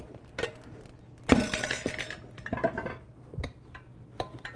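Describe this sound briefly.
Metal tire spoons clinking and scraping against a spoked dirt-bike rim as they lever the rear tire's bead off, in a series of sharp clinks.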